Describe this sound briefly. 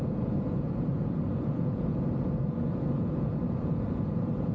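Steady drone of an airliner in flight heard from inside the cabin: a constant rumble with a few steady hums.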